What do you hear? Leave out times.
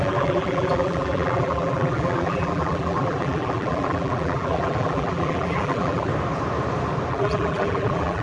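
Steady rushing ambience of an indoor pool hall, with a faint steady tone and distant voices in the background.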